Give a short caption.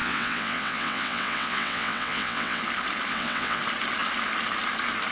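Broth of frogs boiling hard in an open clay pot.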